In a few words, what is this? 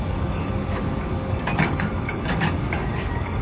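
metal rod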